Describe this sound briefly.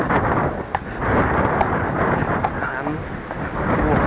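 Wind rushing over a camera microphone, turned down low, with a faint muffled voice under it.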